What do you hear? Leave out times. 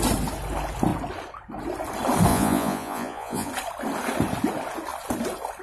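Water splashing and sloshing in an above-ground frame pool as a swimmer moves through it and churns up waves, with irregular splashes.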